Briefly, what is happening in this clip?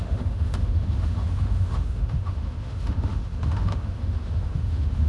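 Cabin noise of a Hyundai HB20 1.6 automatic driving on a wet road in the rain: a steady low rumble of engine and tyres.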